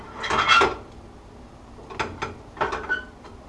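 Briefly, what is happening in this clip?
A frying pan being shaken back and forth on the stovetop.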